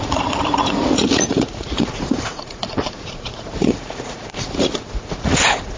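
Handling noises: scattered light knocks, clicks and rustles from tools and metal parts being picked up and set down.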